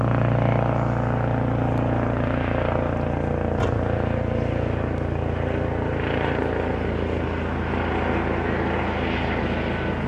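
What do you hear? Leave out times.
Helicopter flying low overhead: a steady rotor and turbine sound with a strong low hum, slowly fading as it moves away.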